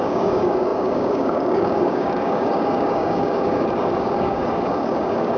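Steady rolling noise of a SUPER73 electric bike ridden along a paved path: tyre hum and rushing wind, with faint steady tones in it, unbroken throughout.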